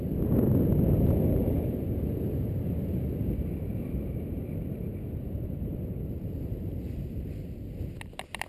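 Wind buffeting the helmet camera's microphone as a paraglider glides in low to land, a steady low rush that slowly eases as the wing loses speed. Near the end the rush drops away and a quick run of light taps and rustles comes in as the pilot touches down.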